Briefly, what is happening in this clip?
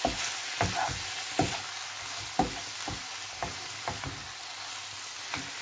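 Diced raw chicken breast, fried onion and spices sizzling in a frying pan while a wooden spatula stirs them.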